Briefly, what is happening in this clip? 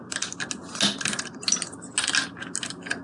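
Plastic LEGO bricks clicking and clacking as they are handled and pressed onto a baseplate: sharp, irregular clicks.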